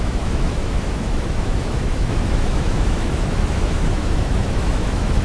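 Loud, steady static hiss that covers low and high pitches evenly, with a strong low rumble underneath.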